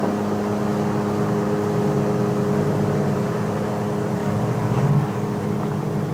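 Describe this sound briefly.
Volkswagen Vanagon Syncro Westfalia engine running at low revs while crawling over rocks.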